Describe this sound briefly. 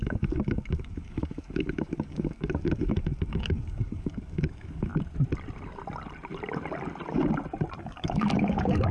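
Underwater sound heard through an action camera's housing: dense crackling clicks.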